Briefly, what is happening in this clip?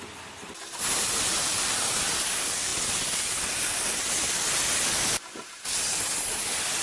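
Belt grinder running with a knife edge held against a fine belt for sharpening, giving a loud, steady hiss.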